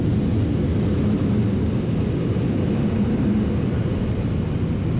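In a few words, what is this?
freight train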